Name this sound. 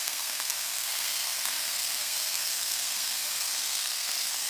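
frying meat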